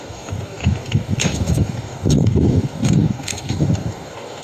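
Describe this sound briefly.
A wrench and small steel parts clinking and clicking against a tiller engine's throttle-cable bracket, with dull handling knocks in between.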